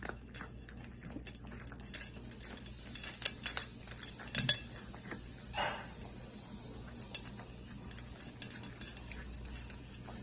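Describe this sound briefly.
A cat eating from a stainless steel bowl.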